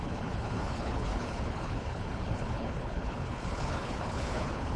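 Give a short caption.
Hurricane-force wind and driving rain heard from inside a moving car, as a steady rushing noise over the car's engine and tyres on the flooded road.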